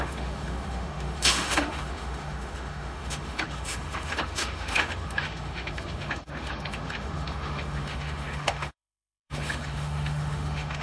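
Used engine oil pouring in a stream from the 6.7 Cummins oil pan drain hole into a sample bottle held in the stream, with several brief splashes over a steady low hum. This is a used-oil sample being caught mid-drain.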